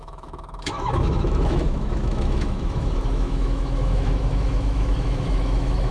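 A light aircraft's piston engine starting from inside the cockpit: it catches about half a second in and settles into a steady idle.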